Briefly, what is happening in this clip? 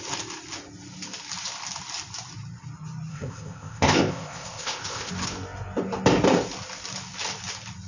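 Hollow plastic toy capsules clacking against each other and against a small plastic capsule vending machine as they are handled and loaded, with irregular sharp knocks over the crinkling of a thin plastic bag and disposable plastic gloves.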